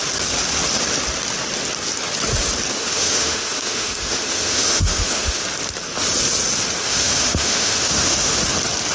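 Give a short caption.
Steady rain falling on the forest undergrowth, with a few low thumps and a click from handling.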